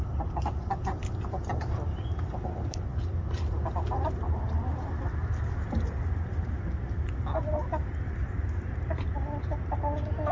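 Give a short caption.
Hens clucking in short, scattered calls while foraging, over a steady low rumble.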